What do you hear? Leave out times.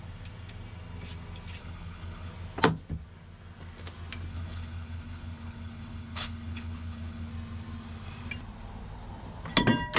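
Wrench and socket work on a Crusader 6.0 inboard engine's water pump, taking off the belt, pulley and pump: scattered sharp metallic clinks and knocks over a steady low hum.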